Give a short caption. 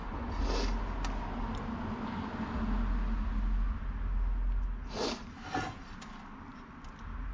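Handling sounds at a workbench as a bead of RTV sealant is laid around the bolt holes of a steel differential cover: low rumbling in irregular bursts under a faint steady hum.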